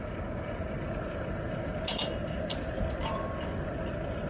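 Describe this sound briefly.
Stainless-steel wire egg slicer clicking and clinking as it is handled and pressed down through a boiled egg: a few sparse metallic clicks.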